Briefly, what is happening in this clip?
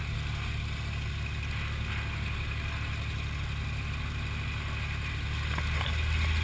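Cessna 182RG's six-cylinder Lycoming piston engine and propeller heard from inside the cabin, running steadily at low power while taxiing, with a few sharp clicks.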